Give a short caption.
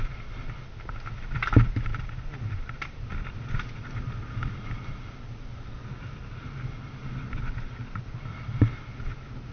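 Mountain bike riding over a dirt trail: a steady low rumble with knocks and jolts from bumps.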